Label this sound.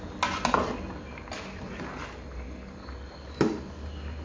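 ladle and pot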